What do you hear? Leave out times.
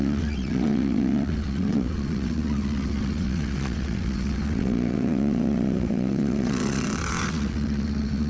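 Can-Am Renegade XMR 1000R ATV's V-twin engine revving up and falling back again and again as the quad churns through thick bog mud, with a few brief rushes of hiss.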